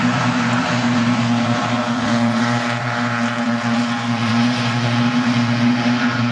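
Racing saloon car engines, BMWs among them, running hard at near-constant revs through a long bend, giving a steady, loud droning note.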